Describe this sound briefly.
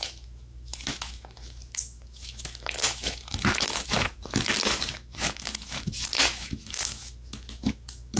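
Hands poking, stretching and pressing white fluffy slime, giving a string of sharp pops and crackles.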